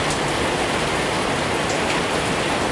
Beitou - Thunderstorm
Thunderstorm
H2n MS+XY 4ch
Taipei City, Taiwan, 19 August 2014